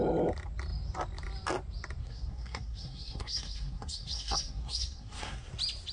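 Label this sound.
bird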